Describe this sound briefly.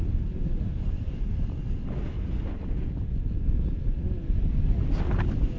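Wind rushing over the microphone in flight under a tandem paraglider: a steady low rumble that swells and eases.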